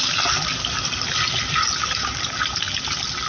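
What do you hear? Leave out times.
Water from a garden hose splashing and trickling over a bonsai's exposed roots and rock as soil is washed off them.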